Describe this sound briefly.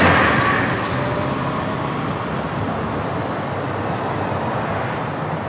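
Road traffic on a city street.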